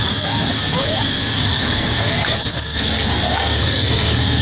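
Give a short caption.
Macaques calling: a run of short, rising chirp-like coos.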